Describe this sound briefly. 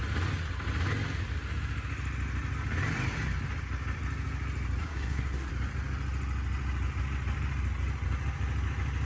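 Indian FTR's 1200 cc V-twin idling through an Akrapovic slip-on exhaust, with quick blips of the throttle.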